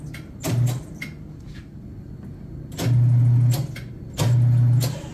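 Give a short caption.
Tire changer's electric turntable motor humming in five short bursts, each starting and stopping with a click, as the tire is worked onto the rim.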